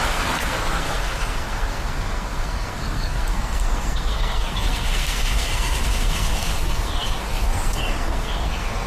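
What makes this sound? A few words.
stream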